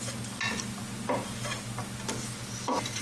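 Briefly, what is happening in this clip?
Scattered light clicks and taps of a fuel rail and its fuel injectors being handled and pressed into their seats, the O-ring seals greased with Vaseline.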